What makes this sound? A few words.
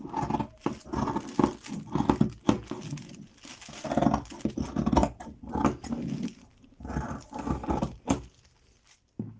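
scissors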